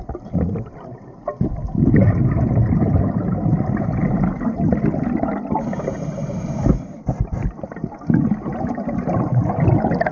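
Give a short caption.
Scuba divers' regulator breathing and exhaled bubbles, heard muffled through a camera's underwater housing.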